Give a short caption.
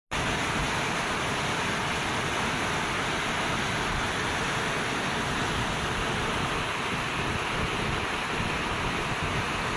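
River rapids and waterfall rushing over rock ledges.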